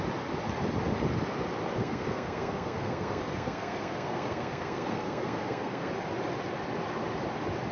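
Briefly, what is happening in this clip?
Steady rush of river water flowing over rocks in the shallows.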